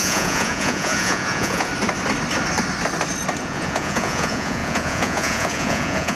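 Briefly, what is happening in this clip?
Passenger train coaches rolling past close by: a steady rumble of wheels on rail with repeated clicks as the wheels cross the rail joints.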